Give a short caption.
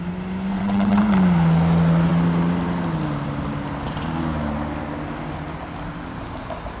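A car engine accelerating.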